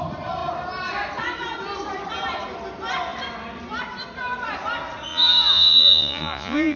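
Several voices calling and shouting over one another. About five and a half seconds in, a high, steady tone sounds for about a second, followed by a brief loud shout.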